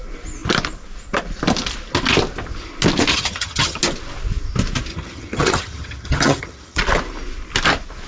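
Footsteps of a hiker on a rocky, gravelly mountain trail, sharp scuffs and crunches of boots on stone and grit at a steady walking pace of a little more than one step a second.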